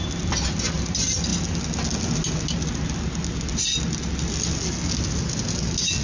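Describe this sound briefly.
Spoons clinking now and then against plates and steel serving pots as people eat, a few scattered sharp clinks.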